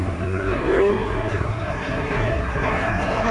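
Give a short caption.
Radio-control model airplane flying overhead.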